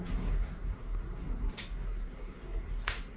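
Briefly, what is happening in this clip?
A few short, sharp clicks of frag plugs and a glue tube being handled on a desk.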